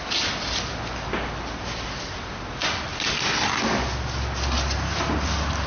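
Utility knife slicing through packing tape on a cardboard box, then the cardboard flaps being pulled open: short sharp rasps about half a second in and a cluster of them a little past the middle.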